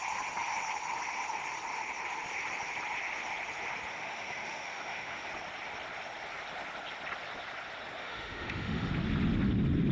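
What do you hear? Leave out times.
Musique concrète electroacoustic texture: a dense hissing noise with pitched bands that slowly sink.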